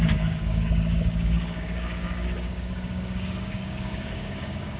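Chevrolet LUV 4x4 double-cab pickup's engine heard from inside the cab while driving, holding a steady note over a low road rumble.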